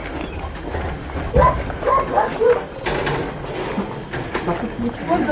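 A dog barking and yipping a few times, mostly about one and a half to two and a half seconds in, among people's voices.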